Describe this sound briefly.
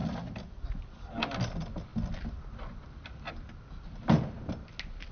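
Knocks and metallic clunks as a small vintage single-seater race car is pushed by hand over a metal car-trailer ramp.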